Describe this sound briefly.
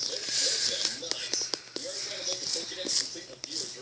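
Indistinct voices talking in the background, too unclear to make out words, with scattered sharp clicks and taps.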